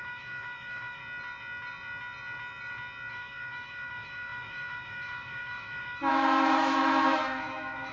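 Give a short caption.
Grade-crossing warning bell ringing steadily as diesel switcher SW8m #803 approaches running light. The switcher sounds its chime horn in the grade-crossing pattern: long, long, short, long.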